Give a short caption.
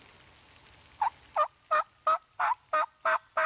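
Turkey yelping.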